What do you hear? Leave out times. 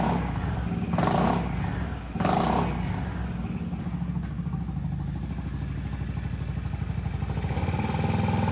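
Honda Forza Z (MF08) scooter's single-cylinder engine running through an aftermarket muffler, idling with throttle blips.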